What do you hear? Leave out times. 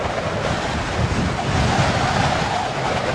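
Sea surf.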